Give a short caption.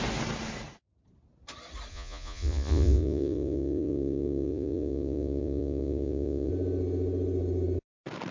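Car sounds from several clips cut together.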